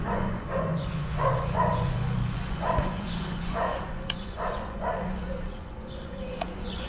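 Near-quiet room with a string of faint, short animal calls in the background, a few each second, and a few light clicks from the paper craft being handled.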